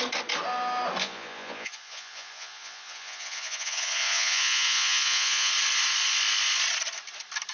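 Multi-needle embroidery machine sewing a placement outline. It starts with a burst of clicking and whirring, ticks quietly for a couple of seconds, then runs steadily at speed for about three seconds before winding down near the end.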